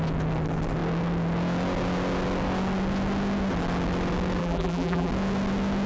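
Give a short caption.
Skip Barber race car's engine running hard at racing speed, recorded very loud.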